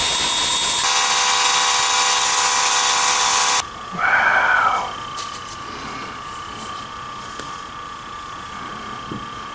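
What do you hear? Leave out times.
Wood lathe spinning a resin-and-acorn-cap piece while a sanding stick loaded with abrasive paste is worked against it.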